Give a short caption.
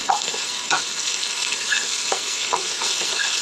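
Sliced onions and shallots sizzling in hot oil in a nonstick pan while a wooden spatula stirs them, with light scrapes and taps of the spatula against the pan.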